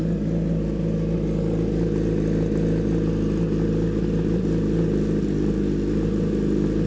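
Kawasaki ZX-10R inline-four engine idling steadily through an aftermarket headerback exhaust with a short carbon-tipped muffler. It holds an even, unchanging note and sounds aggressive even at idle.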